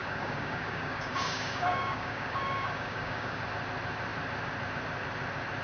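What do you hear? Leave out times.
Heavy diesel engine of a mining low-loader rig running steadily.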